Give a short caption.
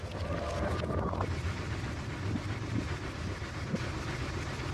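Automatic bowling pinsetter running through its cycle: a steady low motor drone with continuous mechanical rattling, as the sweep clears the lane and the deck sets a new rack of ten pins.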